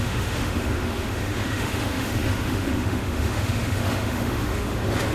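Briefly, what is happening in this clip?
Double-stack container freight train rolling past at speed: a steady rumble and rush of wheels on rail.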